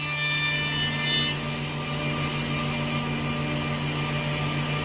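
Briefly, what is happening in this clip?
HOLZ-HER Sprint 1310 edge banding machine running with a steady hum.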